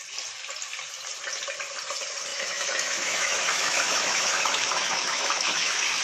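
Marinated chicken tikka pieces going into hot oil in a wok, the oil sizzling and frying. The sizzle builds over the first three seconds as more pieces go in, then holds steady.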